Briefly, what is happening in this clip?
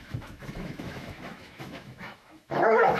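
Pit bull terrier panting hard while it races about in a post-bath frenzy.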